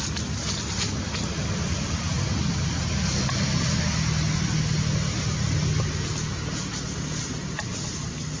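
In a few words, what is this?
vehicle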